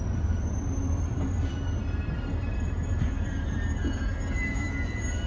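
Cabin sound of a JR East GV-E400 series diesel-electric railcar running: a steady low rumble with faint, thin high-pitched squealing from the running gear.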